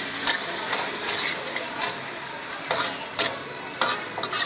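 A beef stir-fry sizzling in a steel wok, with a steady high hiss of hot oil. A metal ladle scrapes and clacks against the wok about twice a second as the food is tossed.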